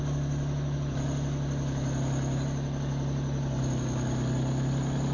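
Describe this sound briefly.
Crawler tractor engine running steadily while the machine wades through deep water.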